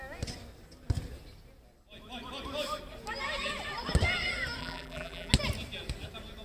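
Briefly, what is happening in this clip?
Shouting and calling voices during a youth football match, with several sharp thuds of the ball being kicked.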